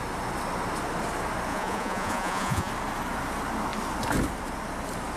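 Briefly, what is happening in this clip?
Steady outdoor background noise, likely distant traffic, with a few short knocks and clicks scattered through it.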